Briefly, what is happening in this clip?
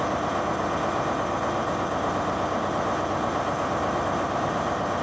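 Loud, steady mechanical drone like a running engine, even in level throughout.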